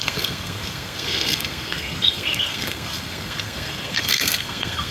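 A giant tortoise biting and tearing at a leaf on the ground, with a few crisp crunches and clicks about four seconds in. A bird chirps briefly midway.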